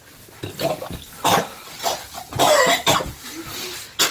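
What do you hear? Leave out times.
A man coughing in a string of harsh coughs.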